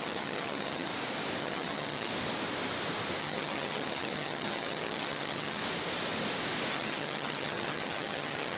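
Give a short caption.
Fast, shallow mountain river rushing over a bed of boulders: a steady, loud rush of white water.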